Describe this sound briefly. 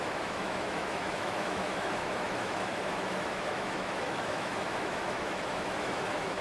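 Heavy rain falling steadily on banana leaves.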